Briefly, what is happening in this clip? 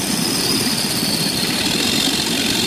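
Turning tool cutting a spinning wooden blank on a wood lathe.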